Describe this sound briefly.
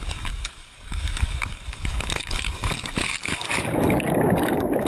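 Water rushing and gurgling past a body-worn action camera as a rider slides down a plastic water slide, with sharp knocks from the body and camera bumping the slide walls.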